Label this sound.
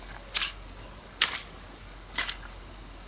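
hoe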